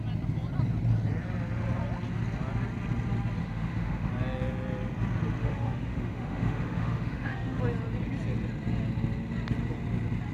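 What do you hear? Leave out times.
Car engines idling steadily, a low even hum.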